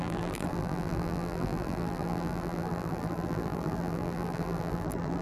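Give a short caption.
Steady low drone of a ferry's diesel engines, a continuous hum with noise over it, heard as the ship manoeuvres close by.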